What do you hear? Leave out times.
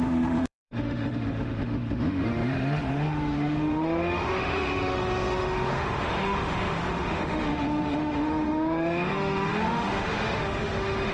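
Arctic Cat M8000 Hardcore snowmobile's 800 C-TEC2 two-stroke twin, fitted with an NPP exhaust, running at a steady speed.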